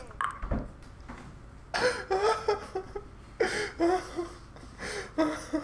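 A man laughing hard in short, breathless bursts that come again and again.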